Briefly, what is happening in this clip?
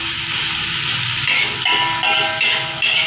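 Sliced spring onions sizzling in hot oil in a wok, stir-fried with a metal spatula that repeatedly scrapes and clicks against the pan.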